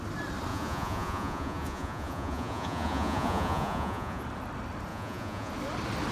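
Traffic noise from cars passing close by on a street, tyre and engine noise with no clear tone. It swells as one car goes by about halfway through and again near the end.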